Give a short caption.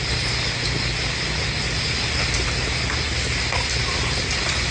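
Steady night chorus of crickets chirring.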